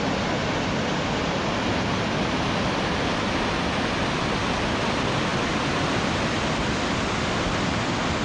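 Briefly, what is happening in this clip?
Steady rushing of a mountain stream, an even roar of water with no other sounds in it.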